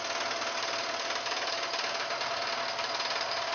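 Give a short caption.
Bridgeport milling machine's end mill climb-milling a slot in a solid aluminum block at 700 rpm: a steady whir with one constant tone and a hiss of cutting.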